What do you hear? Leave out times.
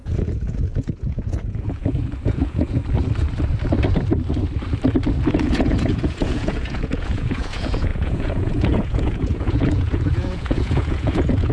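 Mountain bike riding a dirt trail: wind buffets the camera microphone in a heavy rumble, over many quick rattles and clicks from the bike and its tyres running over dirt, roots and sticks.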